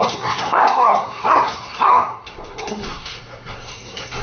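Small dogs barking at the front door as their owner arrives home: four sharp barks in the first half, then quieter.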